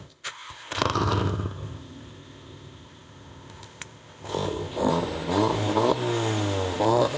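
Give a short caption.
Audi S3 8V's turbocharged four-cylinder, heard through an Armytrix valved exhaust with the valves closed.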